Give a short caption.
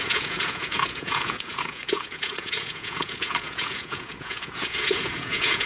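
Three dogs eating from their bowls.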